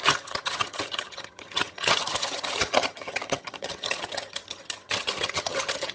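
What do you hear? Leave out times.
Gift wrapping crinkling and rustling as a small wrapped present is unwrapped by hand.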